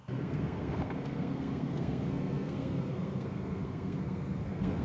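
Loud, steady vehicle rumble with a low engine drone, as heard riding inside a moving vehicle. It starts abruptly at a cut a moment in.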